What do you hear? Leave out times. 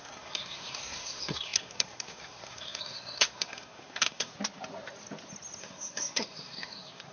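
Fire catching in a small steel tent wood stove, birch bark and split firewood crackling with irregular snaps and pops.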